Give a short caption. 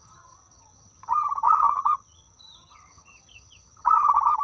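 Zebra dove (perkutut) cooing over and over.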